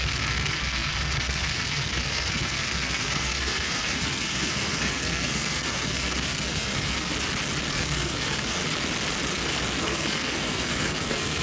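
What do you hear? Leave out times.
Wind rushing over an action camera's microphone on the outside of a BMW 1M at track speed, with the car's twin-turbo straight-six engine and tyre noise underneath.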